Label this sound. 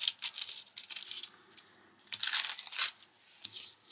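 scissors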